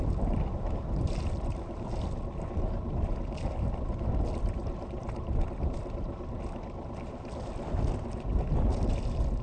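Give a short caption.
A sailboat's engine running steadily with a low drone.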